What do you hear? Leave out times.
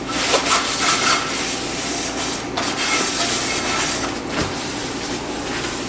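A paper towel rubbing around the inside of a frying pan, wiping it out; the rubbing is continuous.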